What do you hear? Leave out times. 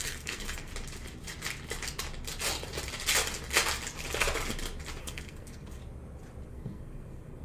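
Wrapper of a Panini Prizm retail trading-card pack crinkling and tearing as it is ripped open by hand.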